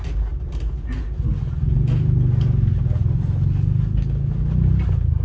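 Electric hair clipper switched on about one and a half seconds in, then running with a steady low buzz.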